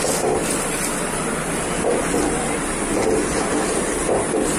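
Steel spoon stirring milk in a stainless steel pot, scraping and tapping against the pot's sides and bottom a few times.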